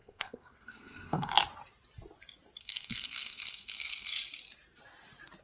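Small resin diamond-painting drills poured from a little storage pot into a plastic tray, heard as a soft, high rattling hiss lasting about two seconds. Before it come a few light clicks and taps as the pot is handled.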